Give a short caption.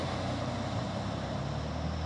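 4x4 SUV engines revving as they drive through deep mud and water, the pitch rising and falling.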